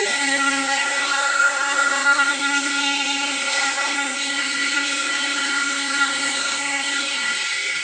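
Oscillating cast saw running with a steady high-pitched hum as its blade cuts through a leg cast, then switched off about six and a half seconds in, its pitch sliding down as the motor winds to a stop.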